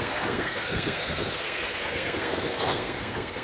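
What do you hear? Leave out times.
Wind rushing over the microphone of a camera carried by a skier moving downhill, mixed with the scrape and hiss of skis on packed snow.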